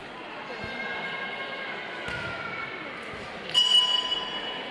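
A boxing ring bell struck once about three and a half seconds in, ringing on and slowly fading: the signal to start the round. A hall full of voices murmurs underneath.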